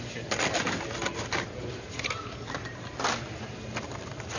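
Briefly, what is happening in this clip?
Plastic blister-carded Hot Wheels toy cars clattering and rustling as they are flipped through by hand in a bin, an irregular run of sharp plastic clicks and cardboard scrapes over a steady low hum.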